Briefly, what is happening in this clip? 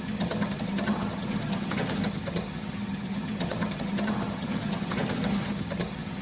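Typing on a laptop keyboard: an irregular run of soft key clicks, over a faint steady hum.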